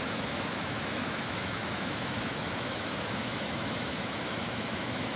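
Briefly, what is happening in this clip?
Water rushing steadily over the low rock ledges of a river waterfall, an even unbroken rush with no other sound.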